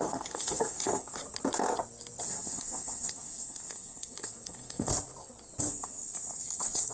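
A run of light, irregular clicks and taps, then two sharp knocks about five and five and a half seconds in, the second one the loudest.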